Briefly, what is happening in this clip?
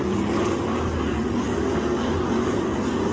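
Several BriSCA F1 stock cars' V8 engines running at racing speed, a dense, steady engine noise whose pitch rises and falls as the cars come round.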